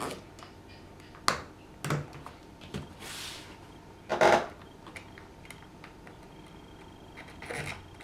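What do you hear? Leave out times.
Small metal parts clicking and clinking as precision shims, spacers and V-wheels are handled and slid onto bolts on a gantry plate. Irregular light taps, with a few louder knocks.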